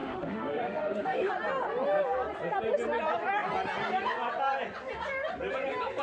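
Several people talking over one another at once: overlapping chatter of a small crowd, with no single voice standing out.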